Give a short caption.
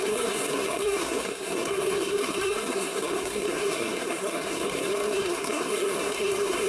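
Stick-welding arc of an E6010 electrode running a root pass on steel pipe: a steady dense crackle.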